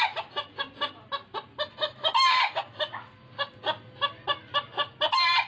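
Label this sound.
chicken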